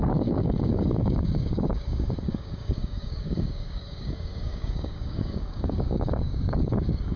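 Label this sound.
wind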